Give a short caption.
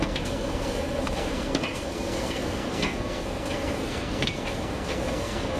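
Metal spatula and ladle scraping and clinking against woks as fried rice is stir-fried over high gas flames. Frequent sharp clinks and knocks ride over a steady sizzle and rush from the fire.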